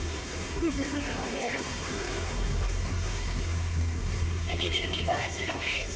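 Tour boat's engine running with a steady low rumble under a rush of wind and water on the microphone, while voices talk briefly over it.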